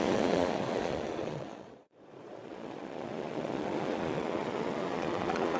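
Sea surf breaking and washing over rocks in a steady rush. About two seconds in, the sound drops out briefly and then fades back in.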